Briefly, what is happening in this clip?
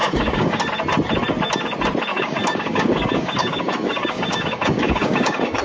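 Automatic wire cutting and stripping machine running: its motors and feed rollers make a steady mechanical whir.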